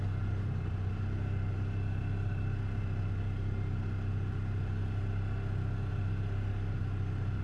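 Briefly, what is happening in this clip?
Polaris Ranger UTV engine running at a steady, even speed while driving, a low drone that holds the same pitch throughout.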